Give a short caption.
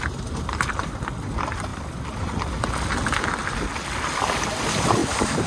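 Wind buffeting the microphone: a rough, uneven rumble with gusty crackle throughout.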